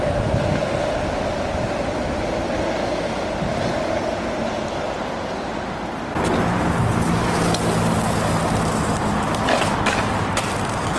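Skateboard wheels rolling on asphalt, a steady rolling noise. About six seconds in it gives way to a lower, steadier hum with a few sharp clicks.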